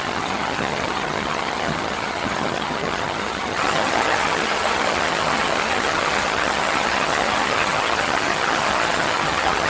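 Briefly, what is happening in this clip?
Small fast-flowing stream rushing over stones.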